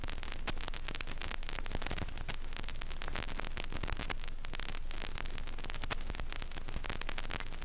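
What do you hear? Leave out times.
Vinyl record surface noise from a blank stretch of groove: steady hiss with many irregular crackles and pops, over a low hum.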